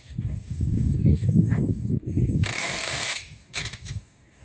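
A long cardboard box scraping and rattling against concrete as it is shifted and lifted, a dense rapid rasp, followed a little later by a brief loud hiss.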